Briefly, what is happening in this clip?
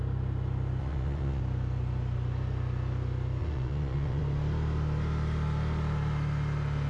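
Side-by-side UTV engine running steadily while driving on a dirt track, its drone stepping up in pitch a few times as the vehicle picks up speed.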